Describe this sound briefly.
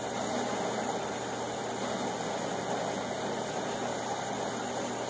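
Band saw running while a wooden board is fed through the blade to cut notches.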